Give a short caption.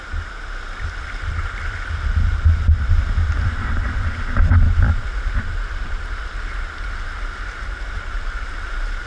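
Fast river water rushing, with wind rumbling on the microphone and a faint steady high hum.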